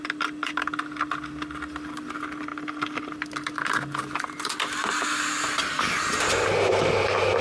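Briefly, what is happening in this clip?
Wires and crimp connectors being handled and pushed onto terminals inside a control box: many small scattered clicks and rattles.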